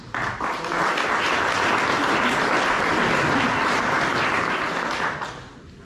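Audience applause from many people clapping. It builds within the first second and dies away about five and a half seconds in.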